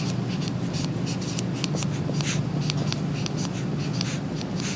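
Stylus writing on a tablet screen: a string of light taps and short scratchy strokes as an equation is written out, over a faint steady low hum.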